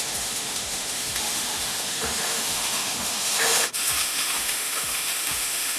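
Chopped onions frying in olive oil in a pan, sizzling with a steady hiss and faint ticks. About three and a half seconds in there is a brief louder clatter as dry macaroni is poured into a pot of boiling water.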